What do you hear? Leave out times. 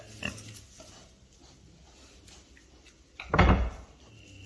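Pigs grunting in short, scattered calls, a piglet among them.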